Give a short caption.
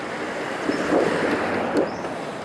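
Steady rush of wind and tyre noise from a moving bicycle, picked up by a handlebar-level action camera, with a few small knocks and rattles.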